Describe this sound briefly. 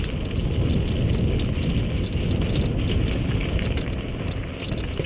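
Wind rumbling on a helmet-mounted camera's microphone as a mountain bike rolls down a rocky dirt trail, with tyres crunching over gravel and sharp clicks and rattles from the bike over rocks.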